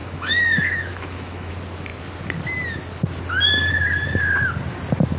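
17-day-old kittens mewing: three thin, high cries, the last and longest lasting about a second. A few sharp knocks are heard among them, the loudest just before the longest cry.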